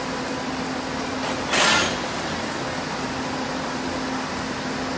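Steady rain noise with a low mechanical hum at a railway track beside a locomotive and coach, and a brief loud hiss about two seconds in.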